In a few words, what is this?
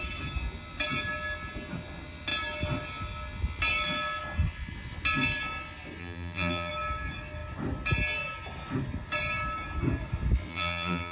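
locomotive bell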